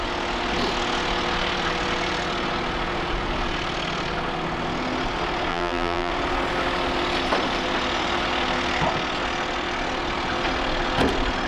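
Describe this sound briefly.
Diesel engines of a Volvo ECR235E excavator and a Volvo A30G articulated dump truck running steadily while the excavator digs and loads dirt and rocks, the engine note swelling and easing with the work.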